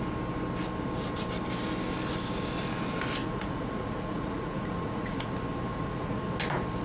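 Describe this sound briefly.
Marker scratching across a paper mask in a run of quick drawing strokes.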